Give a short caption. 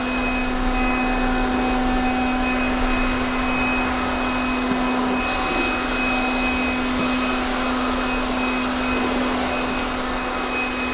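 A motor drones steadily with a constant low hum. Over it come several runs of quick, scratchy strokes from a brush scrubbing a car wheel.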